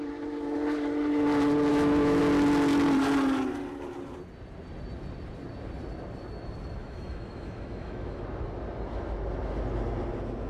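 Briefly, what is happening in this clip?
Union Pacific Big Boy 4014's multi-chime steam whistle.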